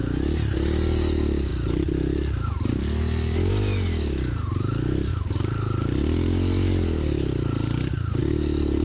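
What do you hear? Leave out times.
Trail motorcycle engine revving up and down as it is ridden.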